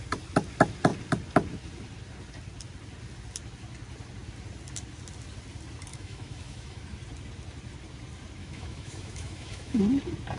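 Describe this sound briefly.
Butt of a knife handle pounding coarse salt and chili in a ceramic bowl.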